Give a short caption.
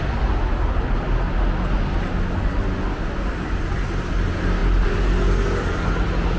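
Street traffic.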